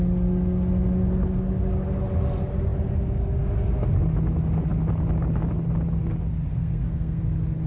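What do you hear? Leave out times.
Stage 2 tuned Volkswagen Golf Mk6 GTI's 2.0 TSI turbocharged four-cylinder pulling hard, heard from inside the cabin.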